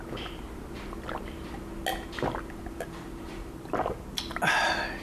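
Close-miked mouth sounds from a mukbang eater: scattered lip smacks and clicks, then sipping and swallowing from a cup. A short, loud, breathy burst comes about four and a half seconds in.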